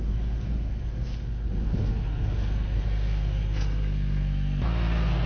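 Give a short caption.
John Deere Gator XUV 855D utility vehicle's three-cylinder diesel engine running as it drives across rough grass, with wind on the microphone.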